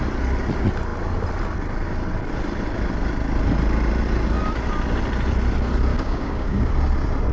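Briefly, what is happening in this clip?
Hero Xpulse 200 4V motorcycle being ridden, its single-cylinder engine running under a heavy, steady rumble of wind on the microphone.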